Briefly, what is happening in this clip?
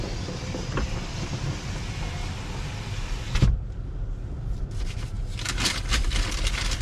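Car engine running low and steady, heard from inside the cabin, with scattered clicks and knocks.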